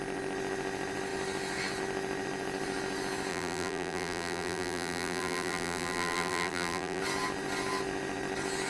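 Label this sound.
wood lathe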